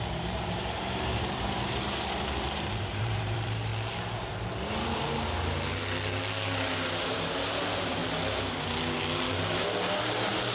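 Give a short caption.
Mega-Wrex monster truck's engine revving hard as the truck spins donuts on the arena dirt, its pitch rising and falling over and over.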